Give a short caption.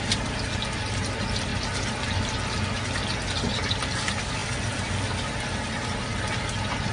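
Sliced onions and minced garlic sautéing in a non-stick wok: a steady, soft sizzle, with a few sharp clicks of the spatula against the pan.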